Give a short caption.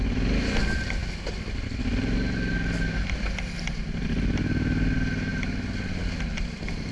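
Polaris Scrambler 850 ATV's twin-cylinder engine revving up and down in repeated surges while crawling through a rocky creek.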